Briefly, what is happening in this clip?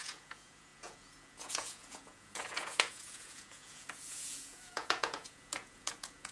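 A sheet of paper rustling and crinkling as excess black embossing powder is tipped off it back into its pot.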